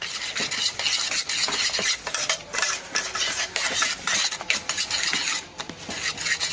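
A utensil stirring and scraping a mixture in a stainless steel bowl: a steady run of quick metallic scrapes and clicks, with short pauses twice.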